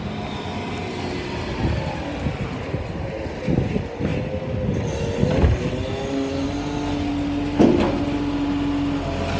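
Volvo side-loading garbage truck's diesel engine running as the truck pulls up to the bins. About five and a half seconds in, a steady whine joins it as the automated arm grips a wheelie bin and starts to lift it, with a couple of sharp knocks from the bin and arm near the end.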